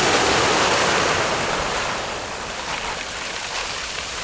內埤灣, Su'ao Township - Sound of the waves
Sound of the waves, At the beach
Zoom H6 MS+ Rode NT4